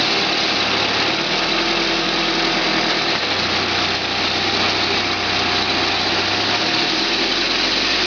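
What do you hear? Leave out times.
Engine of a homemade forestry forwarder running under load as it drives and manoeuvres, its speed stepping up and down several times. A steady high whine runs over it.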